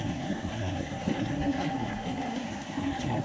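Underwater ambience picked up by a diver's camera: an uneven, low water rush with faint scattered ticks.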